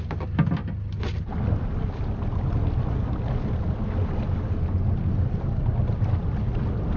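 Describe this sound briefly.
Small fishing boat's engine running steadily with a low hum.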